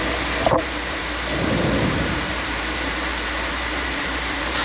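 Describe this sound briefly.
Steady low hiss of an open microphone line.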